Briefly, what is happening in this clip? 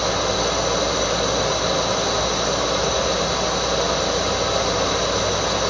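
Gas canister stove burner running at full flame, a steady roar, heating water in a steel USGI canteen cup toward the boil.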